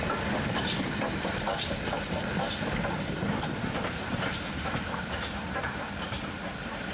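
Steam locomotive 62005, a Peppercorn K1 2-6-0, passing slowly with a hiss of escaping steam that is loudest in the middle. Wheels click over the rail joints throughout.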